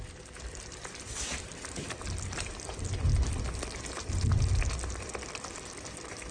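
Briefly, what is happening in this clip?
Marinara sauce simmering in a pan on a gas burner, a steady sizzle with many small crackling pops.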